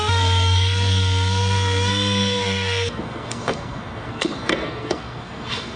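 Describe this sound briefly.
Dual-action (DA) sander running steadily while sanding old clear coat on a car hood with 240 grit.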